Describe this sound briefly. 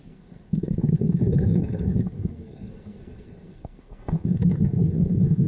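A scuba diver's exhaled bubbles, heard underwater.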